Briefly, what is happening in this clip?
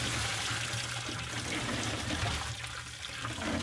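Maple sap poured from a bucket into a stainless steel vat onto floating ice chunks: a steady splashing rush in two pours.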